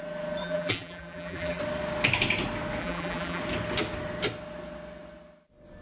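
Inside a Duewag M6D tram at a stop: a steady electrical hum with a steady whine, and a few sharp clicks and a short rustle as the folding passenger doors open. The sound cuts off shortly before the end.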